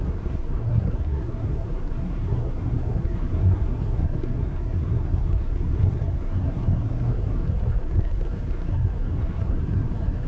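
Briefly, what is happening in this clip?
Car driving steadily along a country road, heard from inside the cabin: a continuous low rumble of engine and tyre noise with a faint steady hum above it.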